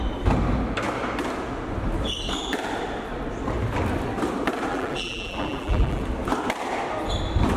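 Squash rally: the ball is struck by the rackets and smacks off the court walls in repeated sharp hits, about once a second. Several brief high squeaks come from court shoes on the wooden floor.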